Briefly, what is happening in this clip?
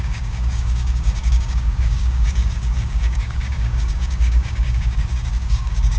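Coloured pencil shading on sketchbook paper: a steady scratchy rubbing made of quick back-and-forth strokes, over a low steady hum.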